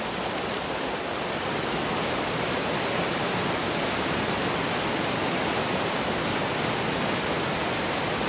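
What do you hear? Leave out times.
Rushing white water of a mountain stream and waterfall pouring over rocks, a steady rush with no other sound.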